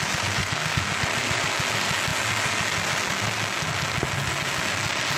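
Ground firework fountain spraying sparks: a steady rushing hiss that holds at an even level.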